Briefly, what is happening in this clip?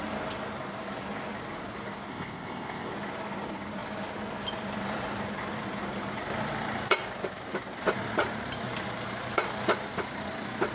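Scattered sharp metal clinks and knocks from tractor axle parts and tools being handled, in two bunches.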